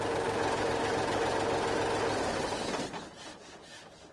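A truck's 11.5-litre straight-six diesel engine running with a steady whine over its clatter, then shut off about three seconds in and dying away to a stop.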